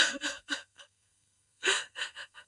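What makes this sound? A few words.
breathing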